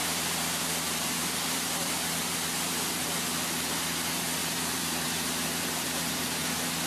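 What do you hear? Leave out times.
Heavy construction equipment engines running steadily: a low, even drone under a constant rushing hiss.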